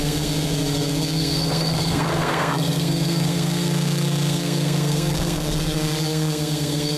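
A tricopter's three Emax XA2212 980 kV brushless motors and propellers running in flight, picked up by the camera mounted on the craft: a loud, steady drone at a near-constant pitch. A short rush of noise comes a little over two seconds in.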